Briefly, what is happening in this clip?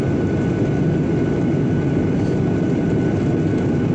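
Steady jet engine and airflow noise inside an airliner cabin, heard from a seat beside the wing during descent, with a faint steady high whine throughout.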